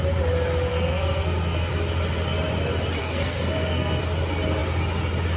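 Diesel engines of a working excavator and bulldozer running steadily, a low drone with a thin wavering whine above it.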